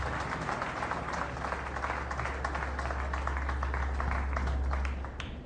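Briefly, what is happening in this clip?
Audience applauding.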